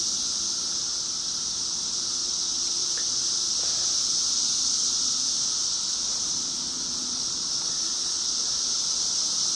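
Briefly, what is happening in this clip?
Dense chorus of periodical cicadas.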